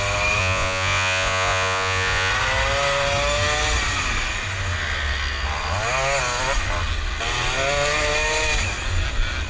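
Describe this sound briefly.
Tomos Automatic mopeds' small two-stroke engines revving up and down over and over, heard from on board over a steady low rumble.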